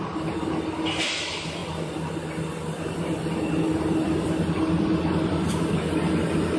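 Toilet tissue and kitchen towel converting line running: a steady mechanical hum with a low droning tone, getting louder after about four seconds. A brief hiss comes about a second in.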